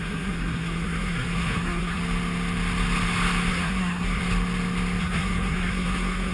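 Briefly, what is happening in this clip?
A sport motorcycle's engine is heard from the rider's position, with wind rushing over the microphone.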